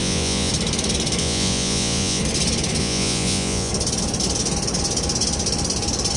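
Pakistan Railways RGE-20 class diesel-electric locomotive running steadily under power as the train pulls away, heard close up alongside its engine hood.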